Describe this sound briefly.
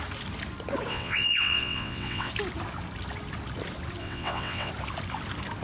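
Pool water gently sloshing and trickling.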